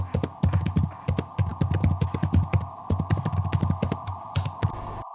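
Typing on a computer keyboard: a quick, irregular run of key clicks that stops near the end, over a faint steady background noise.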